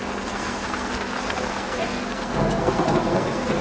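Heavy rain falling on the roof and windows, a steady hiss with a faint low hum underneath.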